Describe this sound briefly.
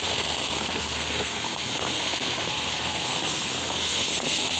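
Heavy rain pouring down onto wet pavement and puddles: a steady, dense hiss of countless drops that swells slightly now and then.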